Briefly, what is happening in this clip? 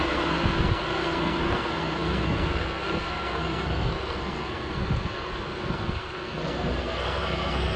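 John Deere 6930 tractor's six-cylinder diesel engine working under load as it pulls a reversible plough through the soil.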